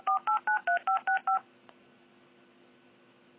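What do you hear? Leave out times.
A 56k dial-up modem connecting: a dial tone, about ten quick touch-tone digits dialed, a pause.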